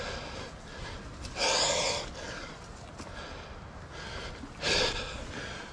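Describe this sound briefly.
Mountain biker breathing hard while riding.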